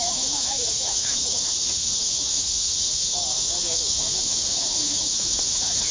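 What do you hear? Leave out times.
Water jets of a large fountain spraying: a loud, steady, high hiss, with scattered voices of people faint beneath it.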